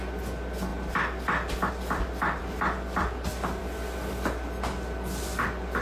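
Knife rough-chopping onions on a cutting board: a run of short, irregular knocks about three a second, with one louder knock near the end.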